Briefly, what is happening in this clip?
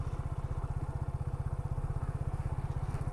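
Motorcycle engine running steadily at slow riding speed, heard close up from the rider's seat as an even, low pulsing exhaust note.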